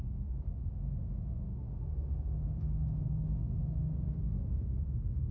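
Camper van driving along a wet road, its engine and road rumble heard from inside the cab, rising a little about two seconds in.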